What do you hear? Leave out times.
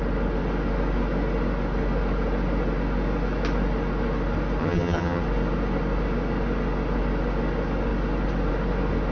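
Steady mechanical hum with a deep drone under it, like a fan or motor running.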